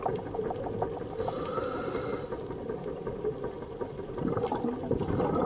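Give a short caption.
Scuba diver breathing through a regulator underwater.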